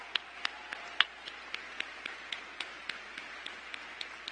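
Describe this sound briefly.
Large audience applauding.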